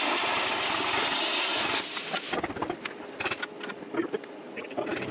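Plasma cutter blowing a loud, steady hiss for about two seconds, then shutting off abruptly. Scattered clicks and knocks follow as the man shifts on the steel mill frame.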